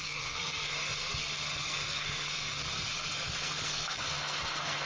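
Malpua batter deep-frying in medium-hot oil in a kadhai as it is poured in, giving a steady sizzle.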